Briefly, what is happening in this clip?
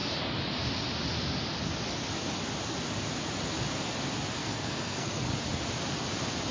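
Flooded river in full spate, its fast, churning water making a loud, steady rushing noise.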